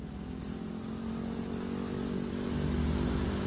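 Diesel train engine running with a steady pitched drone and low rumble, growing louder about three seconds in as the train pulls away or draws closer.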